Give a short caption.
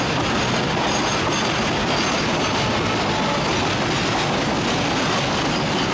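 WDG4 diesel locomotive's 16-cylinder two-stroke EMD engine drones as it runs past hauling a heavy freight train, with a high turbocharger whine that falls and fades away.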